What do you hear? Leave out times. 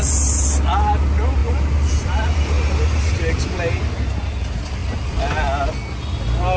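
Auto-rickshaw's small engine running with a steady low rumble, heard from inside the open passenger cabin in traffic.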